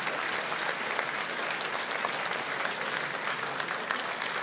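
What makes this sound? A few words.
audience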